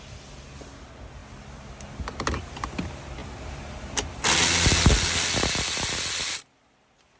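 Clicks and knocks of plastic dashboard trim being worked loose by hand. About four seconds in, a loud rushing noise lasts about two seconds, then cuts off abruptly.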